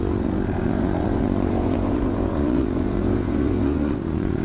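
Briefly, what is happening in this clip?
Dirt bike engine running, its pitch shifting with the throttle.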